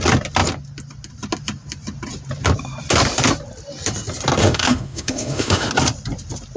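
Plastic dashboard trim strip on an Infiniti G35 being pried up with a plastic trim tool: a run of irregular sharp clicks and snaps as its retaining clips pop loose, the loudest about three and four and a half seconds in.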